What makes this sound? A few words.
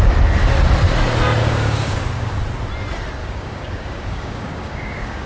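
diesel train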